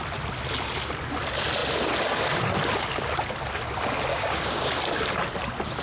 Sveio, Norwegen - Norway, Holsvik, rock crevice
On the rocks at the ford water. The sound of the water lapping in and out a deep rock crevice. A motor boat starting increases the waves.
international sound scapes - topographic field recordings and social ambiences